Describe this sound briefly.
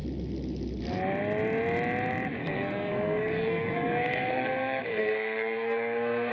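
Motorcycle engine accelerating through the gears: a low rumble.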